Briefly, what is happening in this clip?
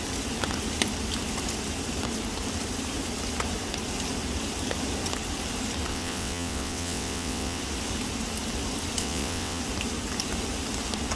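Spring-fed river water flowing steadily in a low, even rush, with light rain falling, single drops heard as scattered faint ticks.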